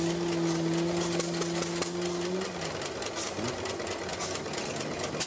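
Lauson-Lawton 'Wisconsin' stationary gas engine running, with repeated clicks from its moving parts. Over it a steady low hum, the loudest sound, dips and stops about three seconds in.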